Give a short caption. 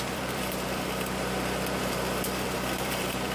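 Welding arc crackling and hissing steadily over the hum of an engine-driven welder held at weld speed.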